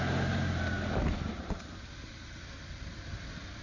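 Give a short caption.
Praga V3S truck's air-cooled Tatra 912 inline-six diesel running under load as the log-laden truck drives along a dirt forest track.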